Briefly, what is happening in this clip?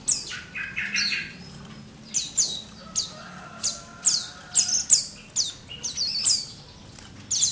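A group of white-eyes kept together in one cage chirping almost without pause: many short, high chirps from several birds, often overlapping.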